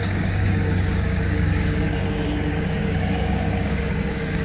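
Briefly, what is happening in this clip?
Diesel engine of a D60 bulldozer running steadily.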